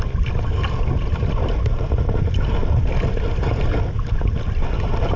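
Wind rumbling on the microphone over the wash of water around a small boat at sea, with a few faint clicks.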